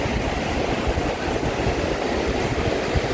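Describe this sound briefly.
Waves breaking and washing up a sandy beach in a steady rush, with a rough low rumble underneath.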